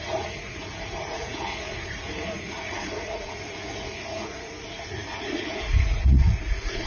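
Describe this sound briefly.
Motor-driven plate rolling machine running, its gear motor and chain drive whirring steadily while the steel sheet knocks and clanks in the rolls a few times.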